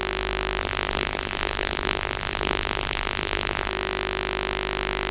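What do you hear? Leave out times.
A steady electrical hum, a buzz with many evenly spaced overtones, over a faint hiss.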